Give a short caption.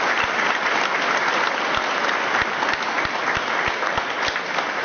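Audience applauding.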